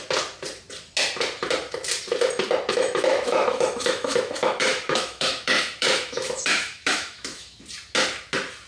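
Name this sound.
spatula scraping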